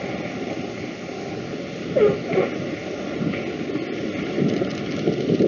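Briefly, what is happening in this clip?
North American B-25 Mitchell's twin Wright R-2600 radial engines running as the bomber passes low along the runway.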